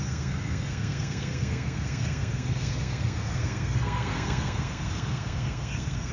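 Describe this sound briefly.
Outdoor garden ambience: a steady low rumble.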